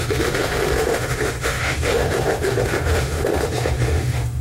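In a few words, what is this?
shaving brush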